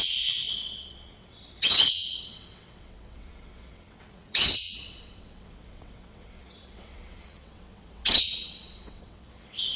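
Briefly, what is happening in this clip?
Lovebirds calling excitedly.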